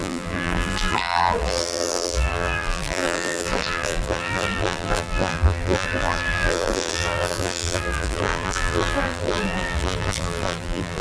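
Close-miked eating by hand: wet chewing and lip-smacking clicks, with a few louder hissing bursts.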